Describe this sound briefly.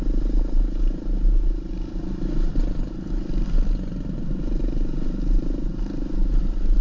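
Dirt bike engine running steadily at low speed, heard from on board while riding a rough dirt track, with a low rumble throughout.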